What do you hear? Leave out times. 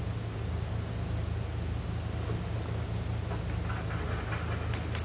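Room tone: a steady low hum with faint hiss, and no distinct events.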